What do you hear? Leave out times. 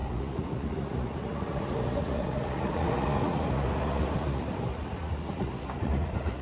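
Seibu 20000 series electric train pulling away: its inverter and traction motors give a whine of several tones that climbs slowly as it gathers speed, over the rumble of the cars rolling past.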